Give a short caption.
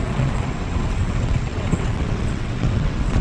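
Inline skate wheels rolling over paving, a steady low rumble mixed with wind buffeting the microphone as the skater moves.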